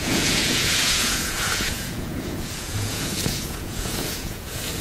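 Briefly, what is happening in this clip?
Soft scratching strokes.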